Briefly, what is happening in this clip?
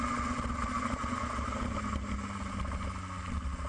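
Racing kart engine at full racing pace, its revs climbing along the straights and dropping away into the corners, several times over.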